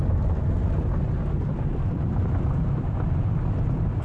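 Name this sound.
car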